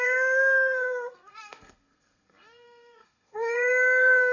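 British Shorthair cat meowing three times: two long, loud, steady meows with a shorter, quieter one between them.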